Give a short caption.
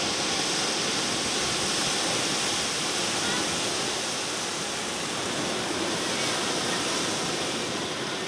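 Gulf of Mexico surf washing steadily onto a sandy beach, a continuous rush of breaking waves.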